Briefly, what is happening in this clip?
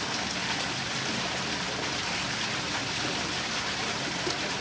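Small waterfall pouring from an outlet into a pool, a steady, unbroken rush of falling water.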